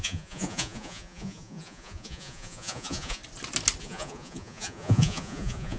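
A dog's paws and claws clicking and scuffling on a boat's deck as it moves about, in scattered sharp taps, with a louder low thump about five seconds in.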